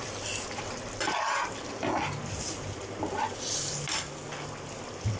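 Metal slotted spoon stirring a pan of chicken curry gravy: a few short scrapes against the pan, the longest about half a second in, and a sharp clink of the spoon on the pan about three and a half seconds in.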